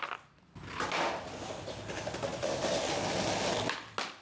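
Skateboard wheels rolling over a concrete driveway, then two sharp clacks near the end as the tail pops and the board hits down a moment later.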